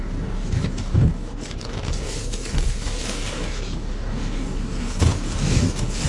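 Gloved hands breaking off and scooping chunks of hard, frozen wind-packed snow, crunching and scraping in bursts, with a few low thumps near the end, over a steady low rumble.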